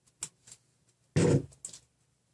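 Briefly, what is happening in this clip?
Small sharp clicks of a plastic wire connector and its pins being handled and turned over in the fingers.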